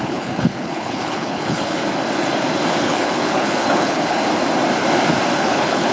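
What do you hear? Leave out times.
Heavy ocean surf breaking and washing over rocks, a steady roar, with wind on the microphone.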